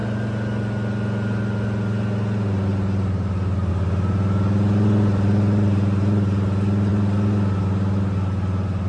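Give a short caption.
Type 74 tank's air-cooled ten-cylinder diesel running under way, heard from on top of the tank, with a thin whine that slowly falls in pitch.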